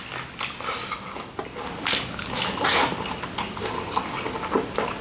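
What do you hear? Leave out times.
Close-miked chewing of bakso meatballs in spicy chili broth, with many short, irregular mouth clicks and smacks throughout.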